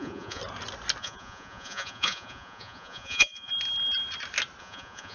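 Small metallic clicks and clinks from a brake caliper and hand tools being handled, with one louder clink about three seconds in that rings on for about a second.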